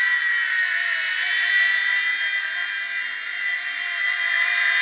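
E-flite Blade mSR micro RC helicopter's small electric motors and rotors running, a steady high-pitched whine whose pitch wavers slightly.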